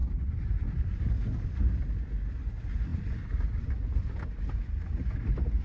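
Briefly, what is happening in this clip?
Cabin noise of a 1995 Subaru Legacy driving slowly on a rough dirt fire road: a steady low rumble of tyres and engine, with a few light knocks from the road surface.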